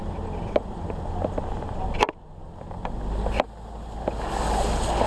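A vehicle driving over snow, heard from inside the cab: a steady low rumble with scattered knocks and clicks. The rumble drops away abruptly about two seconds in, then comes back a second or so later.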